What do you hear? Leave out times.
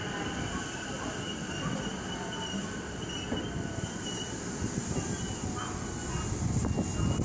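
JR East E233-8000 series electric train running past and slowing as it arrives at a platform.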